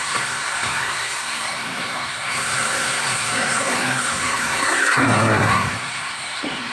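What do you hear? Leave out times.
Corded electric drill run in repeated short spurts on a wooden door's hinges, its motor pitch rising and falling with each pull of the trigger.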